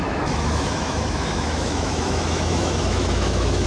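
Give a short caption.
Road traffic: cars driving past on a street, a steady hiss of tyres and engines.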